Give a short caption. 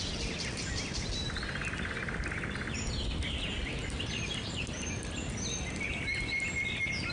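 Several songbirds singing and calling at once, a dense mix of rapid trills, chirps and short whistled notes overlapping one another.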